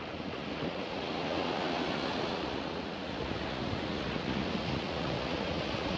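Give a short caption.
Ocean surf breaking and washing up the beach continuously, with strong gusty wind buffeting the microphone.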